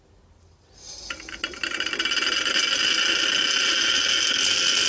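Magnetic stir bar spinning in a glass Erlenmeyer flask on a stirrer hotplate, clattering against the glass. It starts about a second in, builds over the next couple of seconds and then runs loud and steady.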